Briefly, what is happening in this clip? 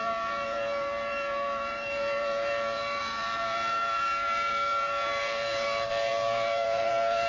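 Federal Signal 500AT outdoor warning siren holding a steady tone at full speed, its loudness slowly swelling and fading: the steady tornado warning signal. Heard through an old cassette recording, with tape hiss and dull highs.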